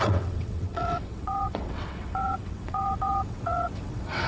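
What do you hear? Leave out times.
Touch-tone telephone being dialled.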